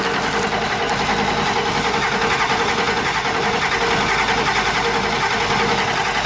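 Naturally aspirated 7.3 L IDI International Harvester V8 diesel idling at the tailpipe, a steady, fast, even exhaust beat. The engine is blowing white smoke, which the owner takes as a sign of a failing injection pump.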